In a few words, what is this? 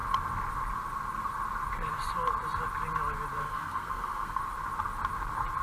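car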